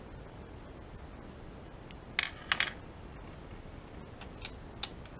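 Drawing tools handled at a desk: a quick cluster of sharp clicks and taps about two seconds in, as the pencil is put down, then a few lighter clicks a couple of seconds later, over a steady low rumble.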